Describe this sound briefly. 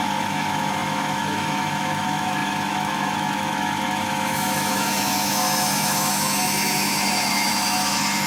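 INMAR Tesar LX belt sharpening machine running steadily with a constant motor whine.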